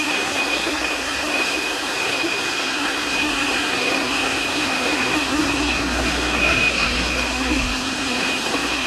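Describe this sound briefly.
Lubluelu SL60D robot vacuum running across a hard floor: a steady whir of its suction fan with a constant high whine.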